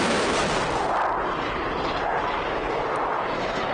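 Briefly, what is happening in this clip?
Jet engine noise of F-16 Fighting Falcon fighters flying past: a continuous rushing sound with slowly shifting pitch.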